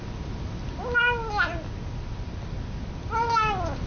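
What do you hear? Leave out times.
Seal point Siamese kitten, eight weeks old, meowing between mouthfuls of food.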